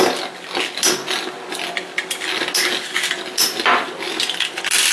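Two metal-wheeled Beyblade spinning tops whirling in a plastic stadium, with irregular metallic clinks and clacks as they knock into each other and the stadium floor.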